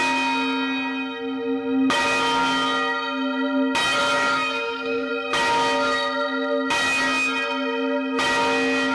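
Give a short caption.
Church bells rung full circle, heard close up in the bell chamber.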